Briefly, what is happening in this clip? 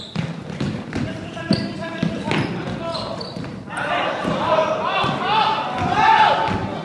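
Basketball bouncing on a hardwood gym floor during play, with repeated short knocks, and players' shouts echoing in a large hall.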